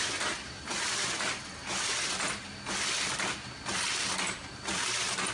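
Bobst SP1080E autoplaten die-cutting press running, a loud mechanical clatter and hiss that swells and dips in a regular cycle about once a second.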